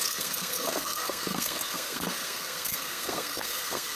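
Graphite pencil scratching on sketchbook paper, sped up into a quick, irregular run of short scratches and ticks.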